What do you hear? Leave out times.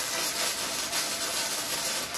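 Flux-core (self-shielded, gasless) MIG welding arc: 1.0 mm E71T-GS wire fed by a Redbo MIG-120 welder.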